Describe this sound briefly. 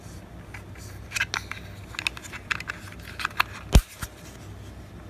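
Plastic TV-style remote being handled: AAA batteries seated in its compartment and the battery cover fitted.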